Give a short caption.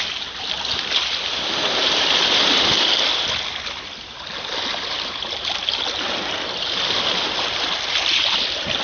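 Small lake waves washing in over a shore of rounded pebbles.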